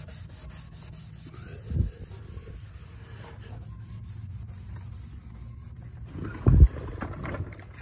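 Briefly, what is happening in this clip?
Hand sanding of a fiberglass boat keel with a maroon abrasive scuff pad.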